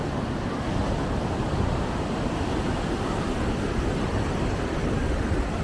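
Steady outdoor background noise, a dense low rumble with hiss above, with no distinct events.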